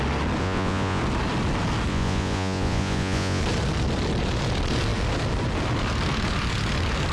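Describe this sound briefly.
Go-kart engines running on the race track, loud and continuous, with the pitch rising and falling as the karts accelerate and lift.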